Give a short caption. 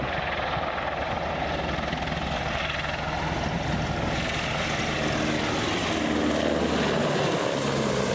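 Royal Navy Merlin (AgustaWestland AW101) helicopter flying low and close, its three turbine engines and rotors making a loud, continuous noise.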